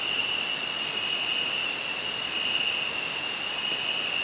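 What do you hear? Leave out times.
Crickets chirping steadily in the night: a high, continuous trill over a lower, gently pulsing one, without a break.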